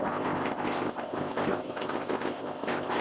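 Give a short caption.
Wind buffeting the microphone held out of a moving passenger train, gusting unevenly over the steady running noise of the coaches on the track.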